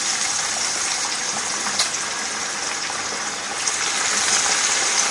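Marinated chicken leg pieces deep-frying in hot oil in a karahi, the oil sizzling with a steady hiss.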